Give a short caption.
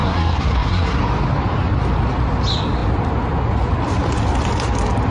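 Gray squirrel gnawing on a pine cone.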